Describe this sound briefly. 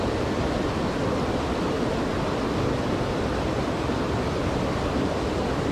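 Rushing stream water, a steady, even hiss with no breaks.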